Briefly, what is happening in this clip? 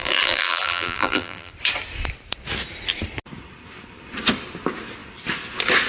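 Steel bar stock and hand tools clinking and clattering as they are handled, in three bursts of sharp metallic knocks.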